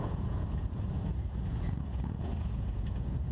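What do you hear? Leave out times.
Motorcycle engines running at low speed in slow, close traffic: a steady, low rumble that holds throughout.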